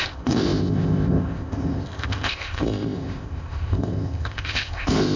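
Freestyle scooter on a ramp, its deck and wheels clacking and knocking again and again as the rider spins the bars and lands back-to-back stalls, over a steady low rumble.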